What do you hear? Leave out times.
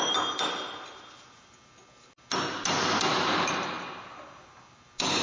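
Hammer blows on a drift, driving the bearing races and seal out of a Jaguar XJ6 IRS output shaft's brake caliper bracket.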